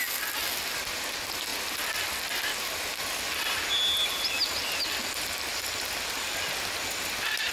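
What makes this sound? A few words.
bird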